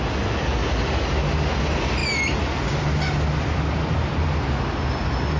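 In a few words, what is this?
lorikeet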